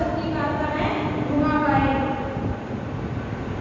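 A woman speaking in Hindi over a steady low background rumble.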